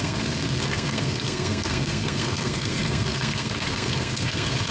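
Vegetable flakes, noodle water and instant jjajang sauce sizzling in a frying pan over a high gas flame: a steady hiss with scattered small crackles.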